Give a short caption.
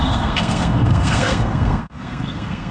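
Steady background hiss with a few faint bird chirps.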